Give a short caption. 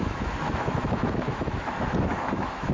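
Wind buffeting the microphone over steady road noise from a car driving at speed.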